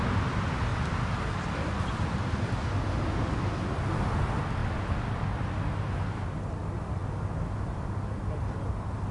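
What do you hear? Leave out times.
Steady outdoor background rush with no distinct events.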